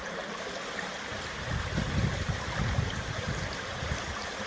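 Shallow river water rushing out of a row of concrete culvert pipes and over the stony bed, a steady flowing sound, with some low rumbles about two seconds in.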